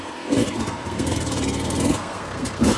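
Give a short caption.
Yamaha YZ250 two-stroke dirt bike engine revving up and down as the throttle opens and closes while riding, with several short sharp clatters.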